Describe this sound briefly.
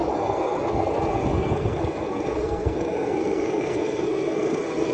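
An RC scale crawler's engine sound module growling steadily, like an idling engine.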